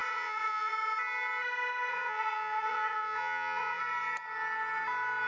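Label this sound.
siren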